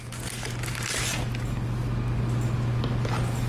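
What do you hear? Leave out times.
A plastic fidget spinner handled against its white card retail box.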